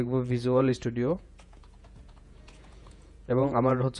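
A man speaking, with a pause of about two seconds in the middle. In the pause, faint computer-keyboard typing: a short run of key clicks as a search word is typed.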